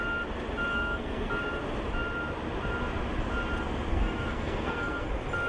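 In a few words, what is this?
backup alarm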